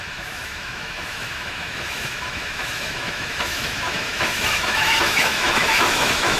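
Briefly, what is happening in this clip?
Myanmar Railways YC class 4-6-2 Pacific steam locomotive on a metre gauge mixed train.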